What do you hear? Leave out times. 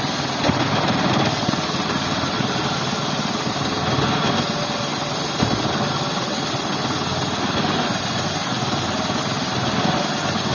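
Large vertical band saw running steadily while an old reclaimed wooden beam is fed through the blade: a continuous, loud machine noise with a steady high-pitched hiss.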